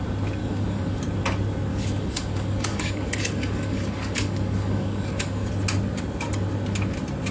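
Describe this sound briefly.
Tumble dryer running: a steady low motor hum with the clothes tumbling in the drum and many light, irregular clicks as they fall against it.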